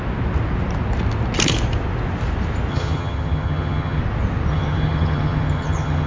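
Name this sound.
golf club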